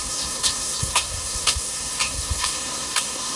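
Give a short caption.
Aluminium Heera rain gun sprinkler running.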